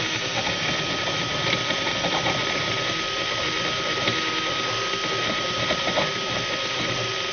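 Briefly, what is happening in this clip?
Dual-extruder FDM 3D printer at work: the print head's stepper motors whirring and buzzing in quick, changing patterns as it lays down a layer.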